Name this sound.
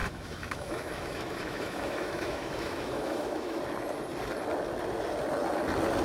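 skateboard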